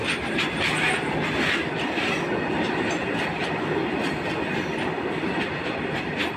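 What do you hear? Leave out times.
BOXN open-top freight wagons rolling past close by: a steady rumble of steel wheels on rail, with a constant run of clacks and clatters as the wheels cross the rail joints.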